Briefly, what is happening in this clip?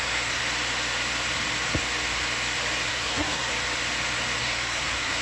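Steady background hiss with a low, even hum: the room tone of the ROV control room's audio feed.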